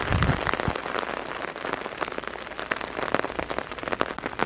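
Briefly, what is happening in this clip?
Steady rain falling on grass, puddles and wet ground close to the microphone, a dense haze of small drop ticks.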